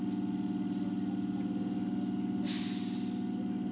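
Old Indian Railways EMU electric local train standing at the platform, its onboard machinery giving a loud steady hum. About two and a half seconds in comes a sharp hiss of compressed air lasting under a second.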